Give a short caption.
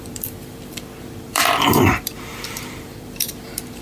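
Small plastic model-kit parts clicking as they are handled and fitted together: a few sharp, separate clicks.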